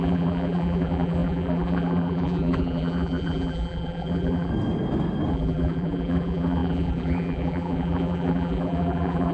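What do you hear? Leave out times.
SBF Visa family roller coaster train running along its steel track.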